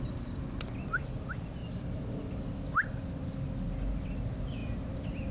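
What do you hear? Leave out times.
Outdoor ambience: a steady low rumble with short rising bird chirps.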